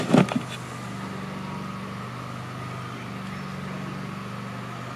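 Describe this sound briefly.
A steady low hum runs throughout.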